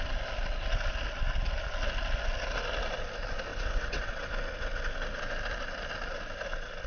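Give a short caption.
Skateboard wheels rolling fast on asphalt: a steady rolling roar with strong low rumble and occasional sharp clicks as the wheels cross cracks and seams in the pavement.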